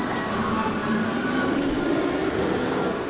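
Steady low rumble of outdoor background noise with faint wavering tones above it, and a word of speech at the very end.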